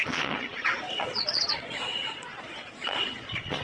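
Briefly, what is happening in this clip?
Birds chirping over open-air background noise.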